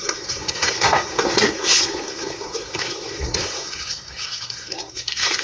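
Aluminium pot lid knocking and clinking as it is lifted off the cooking pot, with a few sharp knocks about one to two seconds in. Near the end, a blended peanut mixture is poured from a plastic jug into the hot pot.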